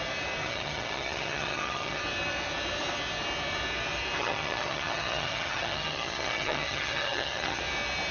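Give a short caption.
Small cheap robot vacuum cleaner running on its own on a hard tile floor: the steady buzzing hum of its small motors.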